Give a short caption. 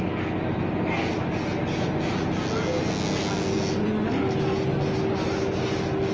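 Corded electric hair clipper fitted with a number 6 guard comb, running with a steady hum while cutting the top of the hair.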